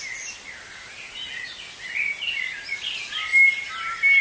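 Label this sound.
birds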